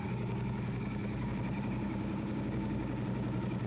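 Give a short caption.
Honda RC51's 999 cc V-twin engine idling steadily.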